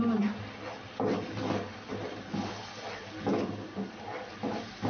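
Plastic spatula scraping round a nonstick wok as thick sauce is stirred, in short strokes about twice a second, over the low sizzle of the sauce cooking.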